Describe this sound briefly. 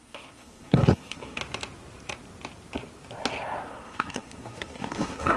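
Fingernails picking and scratching at the packing tape on a cardboard box.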